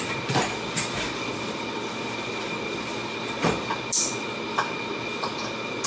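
Steady machine-like hum with a faint high whine, broken by a few sharp knocks and one short scraping rustle as a leather saddle is handled on a wooden workbench; the loudest knock comes about half a second in.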